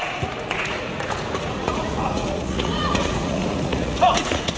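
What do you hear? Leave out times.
Badminton rally in an indoor arena: sharp racket strikes on the shuttlecock and players' footwork on the court over a low, steady crowd murmur.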